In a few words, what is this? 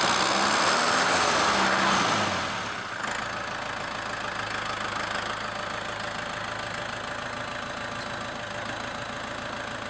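tractor engine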